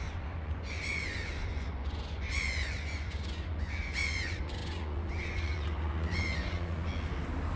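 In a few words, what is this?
bird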